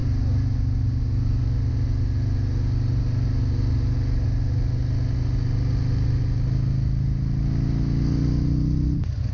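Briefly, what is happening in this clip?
Harley-Davidson V-twin motorcycle engine running under way.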